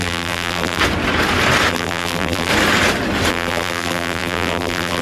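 Rustling of clothing and plastic packaging being handled, a continuous papery rustle that swells and fades unevenly.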